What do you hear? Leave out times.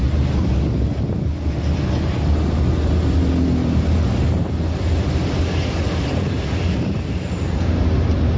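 Engine and road noise inside a moving truck's cab: a steady low drone with dense rattling of the cab and its fittings.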